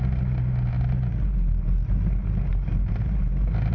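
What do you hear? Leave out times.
ATV engine running steadily as it crawls over slickrock, with a few short knocks and rattles here and there.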